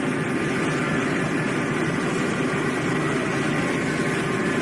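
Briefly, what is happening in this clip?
Car ferry's engines droning steadily on board, a constant mechanical hum with a noisy hiss over it.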